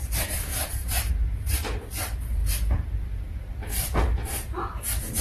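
A paintbrush stroking across the paper of a portrait on an easel: an irregular series of short, scratchy swishes, two or three a second.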